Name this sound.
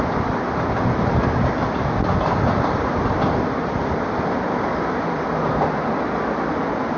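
train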